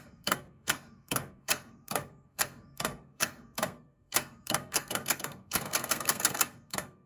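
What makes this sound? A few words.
starter solenoid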